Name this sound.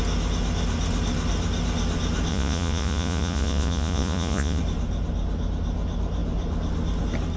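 helicopter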